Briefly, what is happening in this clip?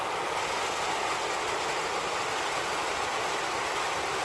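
Small stream spilling over a rocky cascade into a pool: a steady rush of running water.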